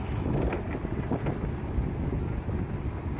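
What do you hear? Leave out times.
Wind buffeting the microphone of a moving vehicle, a loud gusty rumble over the vehicle's road noise.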